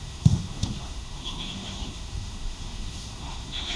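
Distant shouts and calls of players across a football pitch, over an open-air background. There are two dull thumps about half a second in.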